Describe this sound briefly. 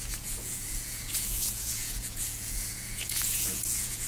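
Hands rubbing and pressing over a patient's skin during soft-tissue massage.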